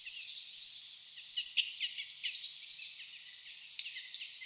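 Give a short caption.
Birds chirping.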